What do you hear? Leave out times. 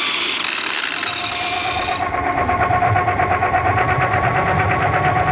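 Electric drill driving a long blending shaft through watermelon flesh in a large aluminium pot.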